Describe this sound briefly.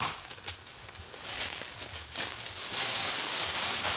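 An axe chopping into the base of a sapling.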